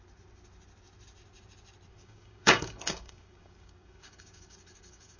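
Two sharp plastic clicks about half a second apart, a little under three seconds in, as alcohol marker caps are handled while markers are swapped. Before them, the marker tip scratches faintly on cardstock.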